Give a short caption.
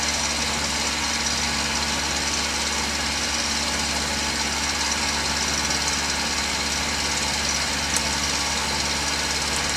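Milling machine running.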